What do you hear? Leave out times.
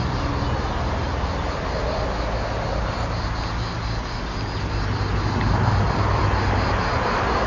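Insects chirping steadily over a low background rumble.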